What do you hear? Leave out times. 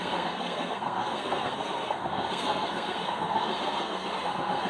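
An Indian Railways express train passing close at speed.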